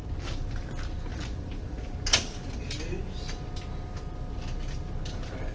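Hospital bed side rail being unlatched and lowered: a creaking, clicking mechanism with one sharp clack about two seconds in.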